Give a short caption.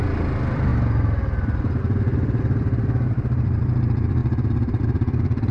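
Yamaha Grizzly ATV's single-cylinder engine running under way on a rutted dirt trail.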